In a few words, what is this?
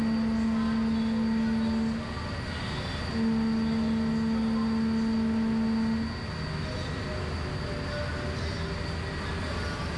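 ship horn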